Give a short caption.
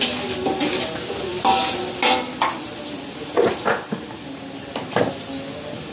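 Metal spatula scraping and clanking against a steel wok in irregular strokes as food is stir-fried over a gas flame, over a steady sizzle of frying.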